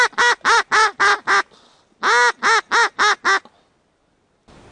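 Mallard quacking in the hen's calling pattern: a run of about seven quick quacks, a short pause, then a second run of about six, the first quack of the second run drawn out longest.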